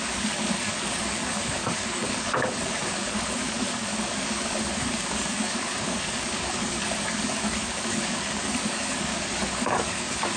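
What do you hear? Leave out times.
Steady rushing of a small waterfall and stream over rocks.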